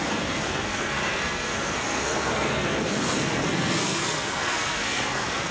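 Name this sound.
airplane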